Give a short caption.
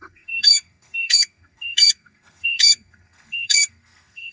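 Grey francolins calling loudly.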